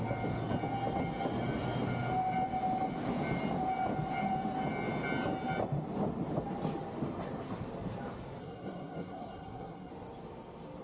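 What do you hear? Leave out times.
Sangi Railway Hokusei Line 762 mm narrow-gauge electric train running over a level crossing, wheels clattering over the rail joints with some squeal.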